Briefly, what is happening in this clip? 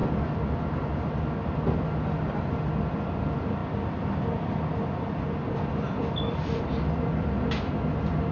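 A ship's engine and machinery running with a steady low drone and hum, with a few faint clicks.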